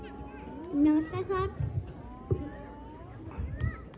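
Children's voices in an outdoor school yard, with one child's voice rising loud and wavering about a second in over lighter chatter.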